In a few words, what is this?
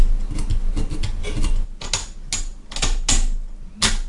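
brush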